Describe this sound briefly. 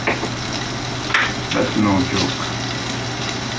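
Garlic being smashed and peeled on a wooden cutting board: a few separate sharp knocks over a steady low hum, with brief mumbled words now and then.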